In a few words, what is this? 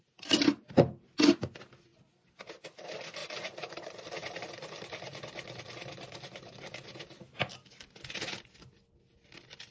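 hand mixer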